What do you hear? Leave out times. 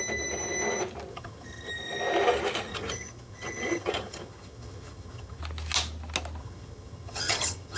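Traxxas Rustler 2WD RC truck's Titan 12-turn brushed electric motor and uncovered spur gears whining in repeated short bursts of throttle as it drives over carpet, with a steady high-pitched tone during each burst.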